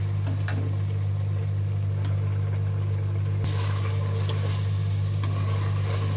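Mutton, onions and tomatoes sizzling in oil in a karahi, with a metal ladle clicking and scraping against the pan; the sizzle grows louder about three and a half seconds in. A steady low hum runs underneath and is the loudest sound.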